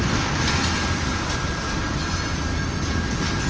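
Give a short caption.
Freight cars of a slow-moving freight train rolling past, wheels clattering over the rail joints and the diamond with a steady rumble.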